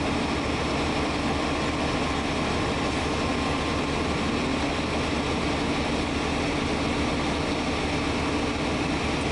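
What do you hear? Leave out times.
Fire engines running steadily at the scene, their diesel engines driving the water pumps that feed the hoses, under a continuous rushing noise.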